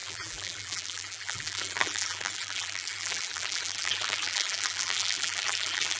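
Floured onion rings sizzling and crackling as they fry in bacon fat in a frying pan, with a plastic spatula stirring and turning them in the second half.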